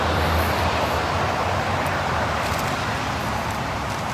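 Steady outdoor background noise: a low, even rumble with a soft hiss over it and no distinct event.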